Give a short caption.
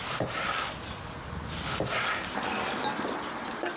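Large knife cutting vegetables on a wooden cutting board.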